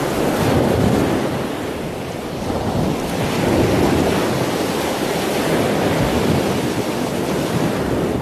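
Ocean surf washing onto a beach: a steady rush of breaking waves that swells and eases a couple of times, fading out near the end.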